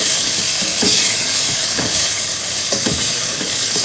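Beef chunks sizzling as they fry in a nonstick pot, stirred with a wooden spatula that scrapes the pan about once a second.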